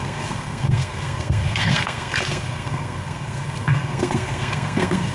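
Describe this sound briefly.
Soft rustling and creasing of a square sheet of origami paper being folded and pressed flat by hand, with scattered light clicks and taps, over a low steady hum.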